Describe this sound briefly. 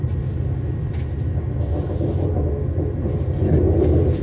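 Diesel train running along the track.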